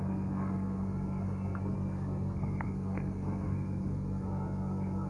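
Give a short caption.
Electric fan motor humming steadily, with a few faint clicks of a fork against a glass bowl.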